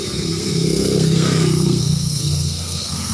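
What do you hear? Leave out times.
A motor vehicle engine running.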